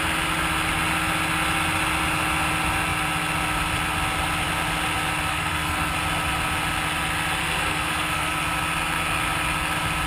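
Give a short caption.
Powered paraglider's engine and propeller running steadily in flight, a constant drone whose pitch holds level, heard close with rushing air noise.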